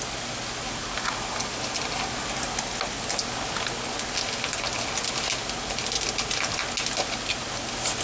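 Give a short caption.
Biak tree monitor eating an insect: faint, scattered sharp clicks and crunches.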